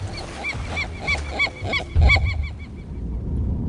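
Seagulls calling: a rapid run of short, squawking calls, several a second, that thins out and fades near the end, over a steady low rumble.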